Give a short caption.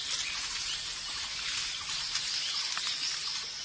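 Outdoor forest ambience: a steady high hiss with scattered small ticks.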